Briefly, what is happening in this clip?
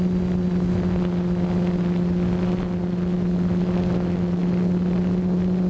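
DJI F450 quadcopter's brushless motors and propellers running at a steady pitch, with wind buffeting the onboard microphone.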